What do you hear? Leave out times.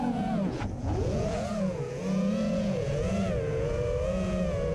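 FPV quadcopter's electric motors and propellers whining as heard by its onboard camera, the pitch rising and falling constantly with the throttle. A rough low rumble of rushing air runs underneath.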